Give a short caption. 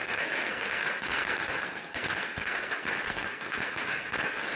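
A long string of firecrackers going off in a rapid, unbroken crackle of small bangs.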